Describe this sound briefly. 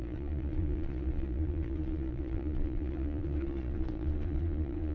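Airliner cabin noise while taxiing: a steady low rumble from the engines and rolling gear, with a constant hum running through it.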